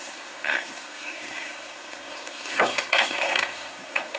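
A short bird call less than a second in, then a quick run of sharp clattering knocks a little under three seconds in, with a few lighter knocks near the end.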